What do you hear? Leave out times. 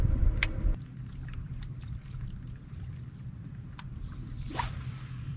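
Two fishing casts.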